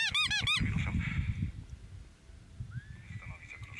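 A squeeze toy pressed by hand gives four quick, loud squeaks, each rising and falling in pitch, in the first second.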